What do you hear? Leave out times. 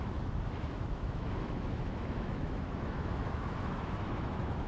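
Steady wind rumble buffeting the microphone of a GoPro action camera while it moves along at speed, mostly low and even throughout.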